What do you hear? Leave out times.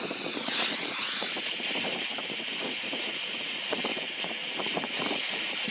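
Blow torch flame hissing steadily while it widens bolt holes in the steel trailer tongue.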